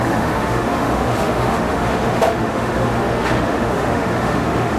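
Steady rushing hum of a commercial kitchen's ventilation hood and range, with one sharp metal clank about halfway through and a few fainter clicks as a pan is set into the oven.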